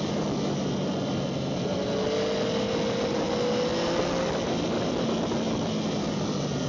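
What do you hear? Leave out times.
Motorcycle engine running under way, its pitch stepping and gliding up and down with throttle and gear changes, over a steady rush of wind on the microphone.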